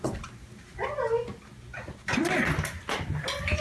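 A crawling baby's short high-pitched babbling call about a second in and another near the end, with light taps of hands on a hardwood floor.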